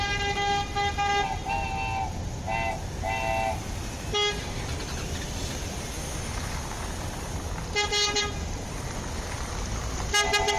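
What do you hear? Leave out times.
Vehicle-horn honks repeated in clusters, short toots and longer blasts of a multi-note horn.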